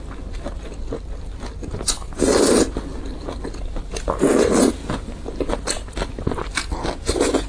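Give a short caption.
Close-miked eating sounds: a person slurping noodles from a spicy soup and chewing, in repeated short bursts.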